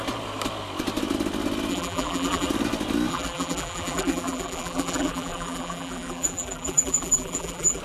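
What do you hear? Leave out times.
Husqvarna TE250i two-stroke dirt bike engine running under load, its revs rising and falling repeatedly as the throttle is worked.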